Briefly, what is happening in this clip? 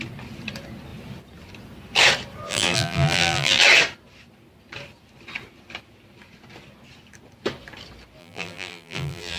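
Fresh banana leaves rustling and crinkling as they are folded into a small cup, with sharp clicks of a hand stapler fastening the folds.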